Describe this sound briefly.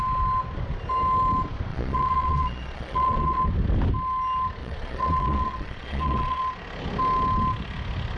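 Rollback flatbed tow truck reversing.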